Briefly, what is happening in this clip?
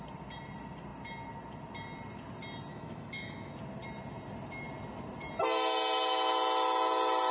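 CSX freight locomotive's air horn sounding four blasts, long, short, long, short, as it approaches a grade crossing. Between the blasts, the low rumble of the approaching train slowly grows, and a crossing bell dings steadily in the background.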